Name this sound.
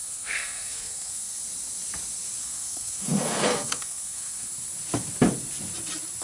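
pickup truck bed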